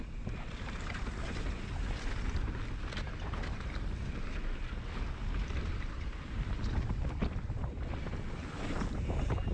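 Wind buffeting the action-camera microphone over the low rumble of a mountain bike riding fast down a dirt trail, with scattered clicks and rattles from the bike over bumps.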